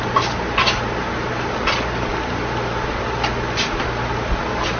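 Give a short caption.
Kittens mewing now and then amid scattered light clicks and knocks as they play with a small box on a tile floor, over a steady low hum.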